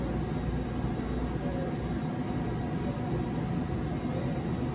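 Steady hum and hiss of a CNC EDM hole-drilling machine running, with no sudden events.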